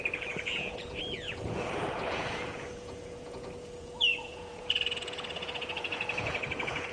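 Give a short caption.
Elephant splashing and wallowing in water in several washes.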